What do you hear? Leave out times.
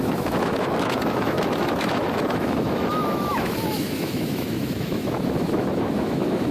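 Snow tubes sliding fast down a snow slope: a loud, steady rush of the tubes running over the snow, mixed with wind on the microphone.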